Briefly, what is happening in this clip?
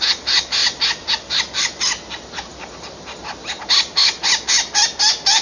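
Green woodpecker nestlings begging for food at the nest hole.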